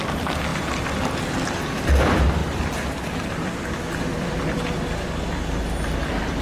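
Volvo EC220E excavator's diesel engine and hydraulics running steadily as the machine swings and works, with one heavy thud about two seconds in.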